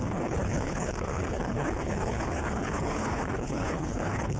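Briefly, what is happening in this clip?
Loud, steady wind rush over the microphone of a camera mounted on a moving motorcycle, with the motorcycle's engine running beneath it.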